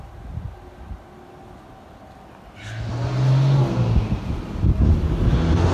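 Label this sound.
vehicle engine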